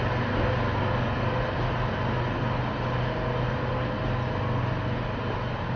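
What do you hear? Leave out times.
A steady low mechanical hum with outdoor street noise, unchanging throughout.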